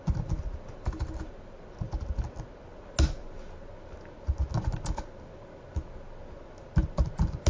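Computer keyboard typing in irregular bursts of keystrokes with short pauses between them, and one much louder key strike about two and a half seconds in.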